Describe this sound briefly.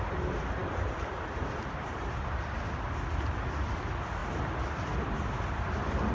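Wind on the microphone over a steady low rumble.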